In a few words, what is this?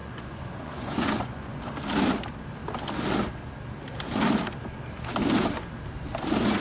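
sewer camera cable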